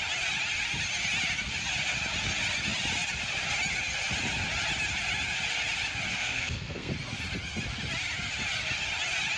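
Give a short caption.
A huge flock of cockatoos screeching all at once, a dense, continuous din of overlapping calls with no single bird standing out.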